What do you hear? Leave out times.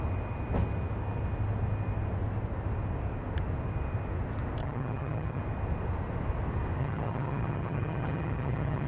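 Airbus A320 airliner's jet engines on final approach, heard from a distance as a steady low rumble with a faint high whine. A few faint ticks.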